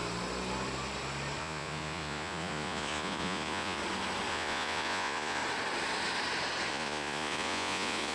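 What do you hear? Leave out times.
Steady road traffic noise: motor vehicles running past, with engine sounds rising and falling over a constant roar.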